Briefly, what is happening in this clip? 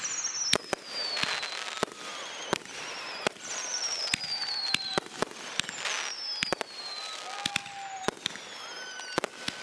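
Fireworks finale barrage.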